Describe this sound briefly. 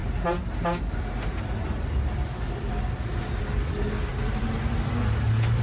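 Scania 111 bonneted truck's 11-litre inline-six diesel running steadily under load, heard from inside the cab.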